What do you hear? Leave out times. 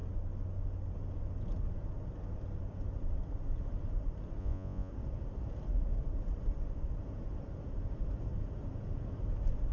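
Cabin noise inside a 2009 Chevrolet Tahoe accelerating gently on the road: a steady low rumble of engine and tyres.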